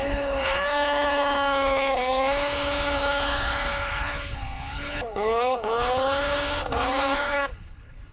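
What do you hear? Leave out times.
Snowmobile engine revving hard and easing off again and again as the sled carves across the snow, its pitch sweeping up and down several times.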